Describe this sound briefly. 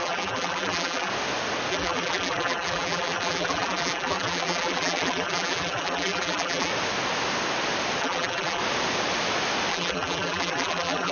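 Steady, unbroken rush of floodwater, an even hiss with no change for the whole stretch.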